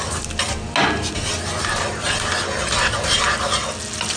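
A wooden spoon stirring a thick, creamy mushroom sauce in a large pan as it simmers and thickens, scraping and sloshing over a low sizzle. There is one sharp knock about a second in.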